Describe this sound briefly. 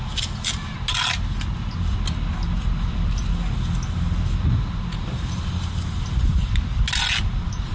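A handful of short, sharp scrapes of a metal bricklaying trowel on mortar and concrete block.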